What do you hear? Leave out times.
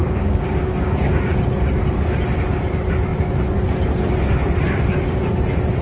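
Inside a city bus cruising at freeway speed: a steady drone of engine and road noise with a constant hum running through it.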